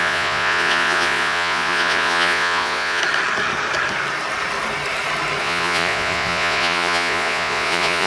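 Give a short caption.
Model train running along the track: a steady rolling whirr of the wheels and motor, with scattered light clicks, as a double-deck passenger train passes close by.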